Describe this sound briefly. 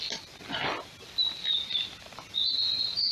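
Small birds chirping high and steadily, with a few short crinkling rustles of a plastic poncho being handled and smoothed on the ground and footsteps through undergrowth.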